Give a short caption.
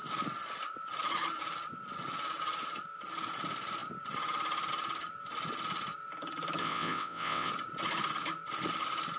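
Electric wood lathe running with a hand-held gouge cutting into a spinning wood blank.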